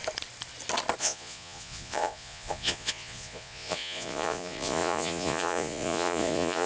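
A few sharp knocks and clicks, then from about halfway a longboard's wheels rolling over asphalt, a steady rolling noise that grows louder.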